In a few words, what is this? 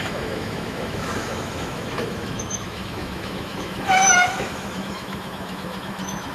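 tram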